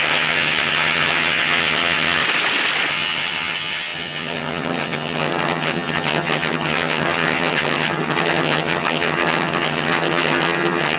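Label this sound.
rain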